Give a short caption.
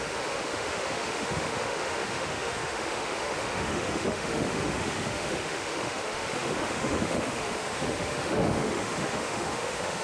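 Gullfoss waterfall on the Hvítá river: a steady roar of heavy falling and churning water, with wind buffeting the microphone in uneven gusts.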